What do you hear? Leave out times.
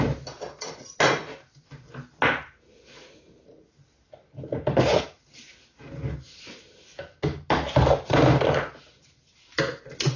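Workshop handling noises in irregular bursts: a metal tin of filler paste and its lid clattering on the bench, and a metal spatula scraping and working the paste inside the tin.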